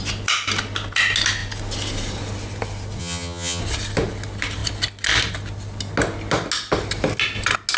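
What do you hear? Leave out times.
Handling noise from a plastic remote control and small metal battery cells: irregular clicks and taps, some in quick clusters, over a steady low hum.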